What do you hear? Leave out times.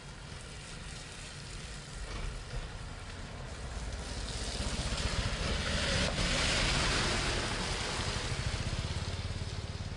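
A passing vehicle.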